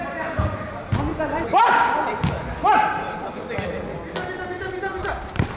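A football being kicked on an artificial-turf pitch: a handful of short, dull thuds spread a second or so apart, with players shouting to each other twice in between.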